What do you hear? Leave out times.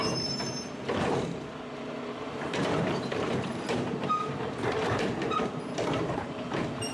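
Mack LR garbage truck's diesel engine idling while recyclables are tipped by hand from a cart and tubs into the steel front-loading can on its forks: a long run of rattling, clanking impacts of bottles, cans and paper hitting the metal.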